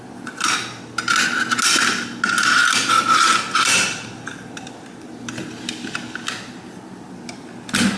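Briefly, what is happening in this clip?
Stainless steel lever-action French fry cutter being worked.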